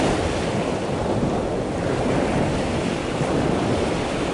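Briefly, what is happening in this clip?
Wind gusting over the microphone: a rushing rumble that swells and eases several times.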